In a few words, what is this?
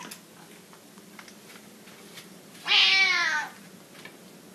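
cat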